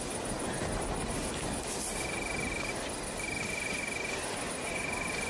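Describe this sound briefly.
A cricket trilling at night.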